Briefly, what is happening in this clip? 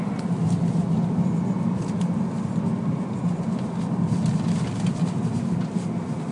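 BMW E90 M3's V8 engine heard from inside the cabin while driving, with road noise.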